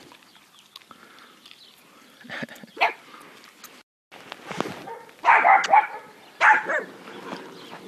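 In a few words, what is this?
dog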